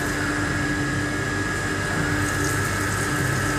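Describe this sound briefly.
Wire EDM machine running a cut, with working fluid flushing steadily from the upper wire guide onto the steel workpiece over a constant machine hum.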